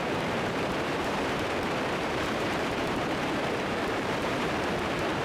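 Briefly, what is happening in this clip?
Microlight trike in flight: its engine and propeller run with a steady, loud drone, mixed with wind noise on the microphone, level and unchanging throughout.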